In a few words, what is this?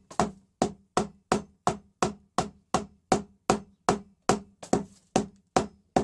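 hammer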